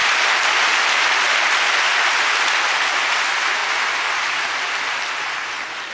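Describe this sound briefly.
Large congregation applauding.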